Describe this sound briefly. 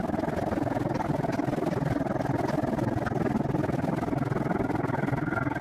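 Wind rushing over the microphone on a moving bicycle, with faint rattling clicks.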